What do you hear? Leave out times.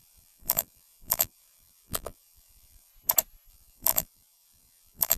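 Computer mouse clicking, about sixteen sharp single clicks at irregular intervals.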